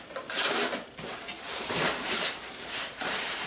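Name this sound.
cardboard box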